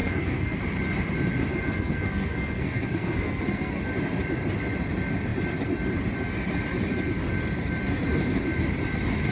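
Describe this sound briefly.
Empty aluminum coal gondolas of a freight train rolling past at a grade crossing: a steady heavy rumble with clatter of wheels over the rails.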